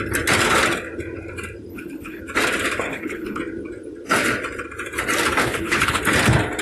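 Light rapid clicking and rattling of a chain-link fence, in four short bursts, as a dog paws and mouths at the mesh and at a hand pushed through it.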